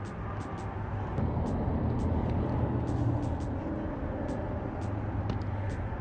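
Steady low rumble of road traffic, swelling as vehicles pass between about a second and a half and four seconds in, with faint scattered high ticks.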